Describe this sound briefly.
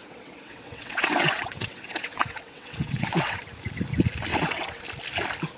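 Hands and legs working through shallow muddy pond water: sloshing and splashing with squelching mud, in scattered bursts.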